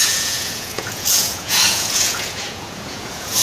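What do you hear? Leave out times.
Granulated sugar poured onto amla pieces on a steel plate.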